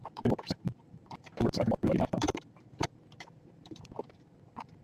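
Scattered clicks from a computer mouse and keyboard, with a denser cluster of clicking about two seconds in.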